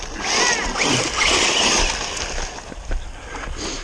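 Arrma Typhon 1/8-scale RC buggy driving on a gravel dirt track: a rasp of its tyres over loose gravel with a brief rising and falling electric motor whine about half a second in, easing off after about two and a half seconds.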